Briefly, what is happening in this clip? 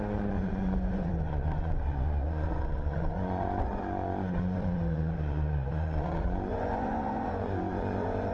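Ford Escort Mk1 rally car's engine heard from inside the cabin, driven hard: its pitch climbs and drops back again and again as the driver accelerates and lifts.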